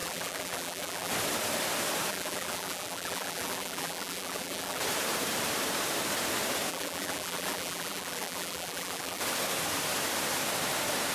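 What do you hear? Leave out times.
Waterfall water rushing and cascading over rocks: a loud, steady rush that does not change.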